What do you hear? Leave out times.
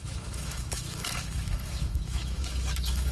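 Metal hoe blade chopping into hard, stony soil: about a dozen sharp strikes at irregular intervals, with scraping and loose soil and stones between them.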